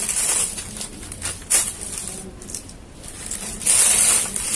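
Clear plastic bag rustling and crinkling as a hand rummages through the resistors inside it, in several short bursts, the loudest about three and a half seconds in.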